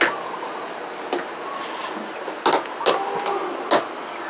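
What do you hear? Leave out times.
Plastic toy animal figurines tapped and set down on a wooden railing.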